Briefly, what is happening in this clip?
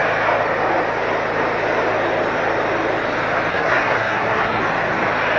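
Pressure washer running steadily, its motor hum under the hiss of the water jet hitting a tractor's engine and bodywork.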